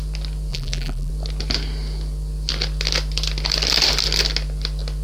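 Clear plastic bags of model-kit runners crinkling as they are handled, in scattered bursts, with the loudest crinkling about four seconds in.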